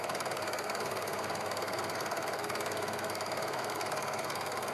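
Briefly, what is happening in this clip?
Super 8 film projector running: a steady mechanical whir and rattle of the film transport, unchanging throughout.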